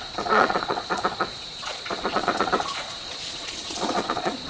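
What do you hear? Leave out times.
Ducks quacking.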